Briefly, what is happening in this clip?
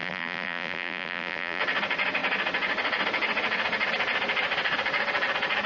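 Recorded steam-locomotive chuffing from the DCC sound decoder of a Bachmann Double Fairlie model, played through its small onboard speaker: a rapid, even run of exhaust beats with steady hiss.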